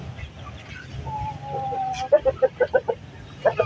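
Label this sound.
chicken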